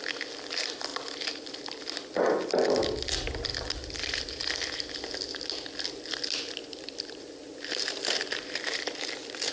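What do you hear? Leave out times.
Pomegranates being torn apart and crushed by hand: the rinds crack and tear and the seeds crackle and squish wetly.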